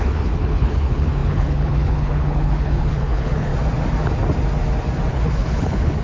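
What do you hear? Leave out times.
Air-cooled 3.3-litre turbocharged flat-six of a 1990 Porsche 911 Carrera 4 (964), heard from inside the cabin while driving.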